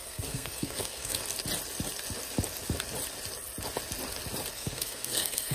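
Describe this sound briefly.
Two beaten eggs frying in olive oil in a pan, sizzling as a spatula stirs and scrambles them. Scattered small taps and clicks of the spatula against the pan run through the sizzle.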